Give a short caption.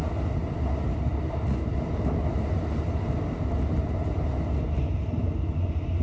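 Steady, loud low rumble of a moving vehicle.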